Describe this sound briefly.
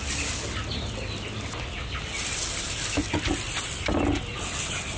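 Wooden pestle pounding in a large wooden mortar, a fast run of knocks while papaya salad ingredients are pounded and mixed.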